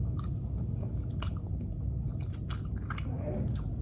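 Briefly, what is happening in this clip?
A person chewing a mouthful of fried noodles, with short wet clicks and smacks of the mouth and a few light clicks of plastic cutlery against a plastic food box, over a steady low hum.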